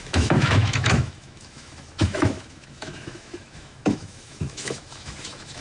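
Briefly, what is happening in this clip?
Handling sounds of a cardboard box on a desk.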